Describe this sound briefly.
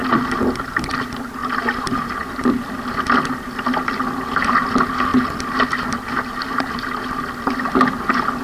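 Water rushing and splashing along an ocean ski's hull as it is paddled through choppy sea, with a splash from a paddle blade on each stroke and wind on the microphone.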